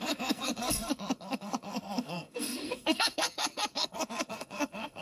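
A woman laughing in rapid, repeated bursts, in two long runs with a short break between them, and a single sharp knock about a second in.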